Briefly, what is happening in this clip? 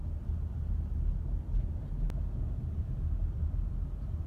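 Steady low rumble of a car driving at road speed, heard from inside the cabin: engine and tyre noise.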